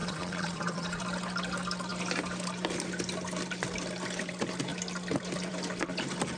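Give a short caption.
Water splashing and trickling as it circulates through a recirculating deep water culture hydroponic system's buckets, over a steady low hum.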